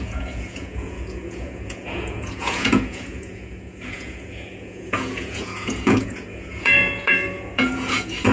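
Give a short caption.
Spoon clinking and knocking against a metal uruli as pieces of mutton in gravy are spooned onto the layered biryani rice: a few scattered strikes.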